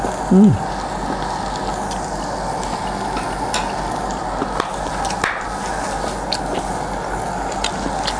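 Shrimp sizzling on a hot WMF tabletop grill plate: a steady hiss with a few sharp clicks, and a brief voiced 'mm' just under half a second in.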